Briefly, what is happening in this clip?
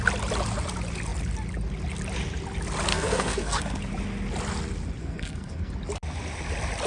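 Lakeshore ambience: small waves washing on a pebble beach.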